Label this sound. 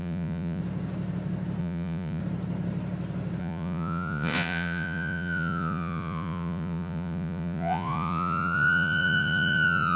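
siren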